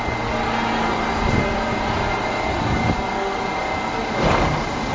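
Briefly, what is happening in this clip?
R68 subway train standing at the platform, its ventilation and auxiliary equipment humming steadily under a thin, steady high whine.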